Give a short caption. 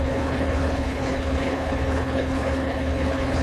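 Steady electrical hum with a faint even hiss, a few constant tones and no distinct events: the background noise of the narration recording.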